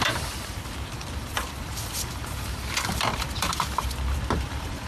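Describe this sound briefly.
Ignition wires being handled and their rubber boots pushed into place on a Honda Civic engine.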